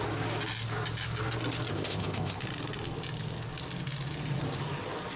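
Water spraying from a hose wand onto a plastic kayak hull: a steady hiss with spatter, over a low steady hum. It trails off shortly before the end.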